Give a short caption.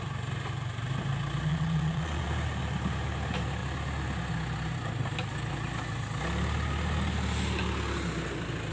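Case 580K backhoe loader's four-cylinder diesel engine running under load.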